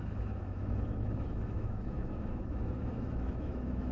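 Steady low rumble of engine and road noise heard inside the cab of a large vehicle as it drives along.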